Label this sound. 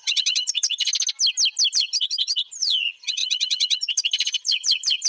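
lovebird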